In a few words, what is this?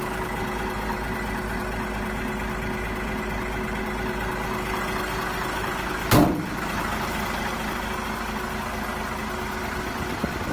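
diesel engine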